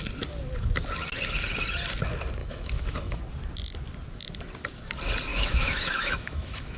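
Fishing reel being wound in with mechanical clicking as a hooked fish is played on the line, with a short sharp high sound about three and a half seconds in.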